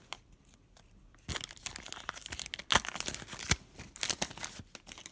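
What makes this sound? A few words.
foil wrapper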